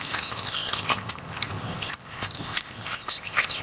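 Tamari pouring from an upside-down bottle into a glass bowl of oil, with scattered small clicks and knocks as the bottles are handled.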